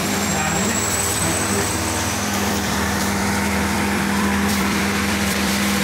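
A steady machine hum at one low pitch with its overtones, with a few faint clicks.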